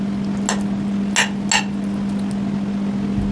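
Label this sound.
fork and plate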